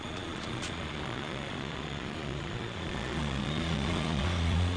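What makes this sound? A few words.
motor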